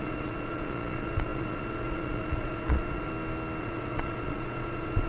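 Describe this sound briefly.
Steady electrical hum with a few fixed tones, with about four sharp clicks of a computer mouse spread through it as slides are paged.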